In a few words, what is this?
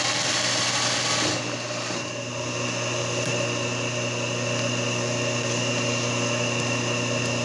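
sewing machine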